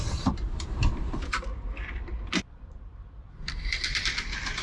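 Curtain runners sliding along a ceiling rail as a curtain is drawn by hand: a quick run of light clicking and rattling in the last second or so. Before it, a few scattered knocks and one sharp clack about two and a half seconds in.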